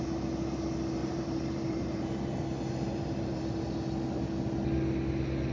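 Steady engine drone with a constant low tone over a wash of noise, from aviation equipment running on the ramp.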